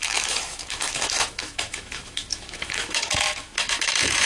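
A plastic sweet packet of Dark Chocolate M&M's being torn open by hand: a dense run of crinkling and tearing crackles, with a couple of dull bumps in the second half.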